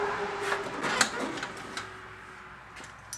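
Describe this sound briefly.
Rustling and scuffing with a few sharp clicks and knocks as a person moves about in the truck's cab.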